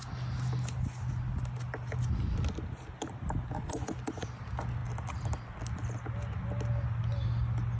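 Handling noise: scattered light clicks and taps as multimeter test probes and leads are moved onto the battery terminals, over a steady low hum.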